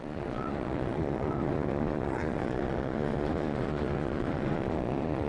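Steady rushing of a big, fast river, with wind noise on the microphone.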